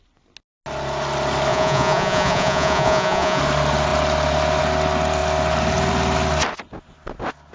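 Small outboard motor running steadily at speed, pushing an inflatable boat, with a steady hiss of water and wind under it. It comes in suddenly about a second in and cuts off near seven seconds, followed by a few short knocks.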